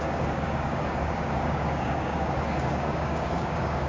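Steady in-flight cabin noise of a Boeing 737 airliner: an even, low rush of airflow and engines.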